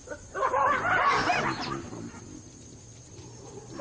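Baboons and African wild dogs calling at each other in a standoff. A loud burst of shrill, wavering cries lasts about a second and a half, with fainter short calls just before it and again near the end.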